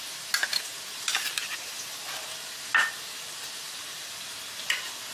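Steel spoon clinking and scraping against stainless steel bowls as a wet paste is spooned onto raw chicken: a few light clicks, and one sharper ringing clink about two and a half seconds in.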